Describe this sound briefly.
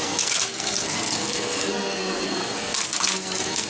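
Upright bagless vacuum cleaner running over carpet, its motor humming steadily.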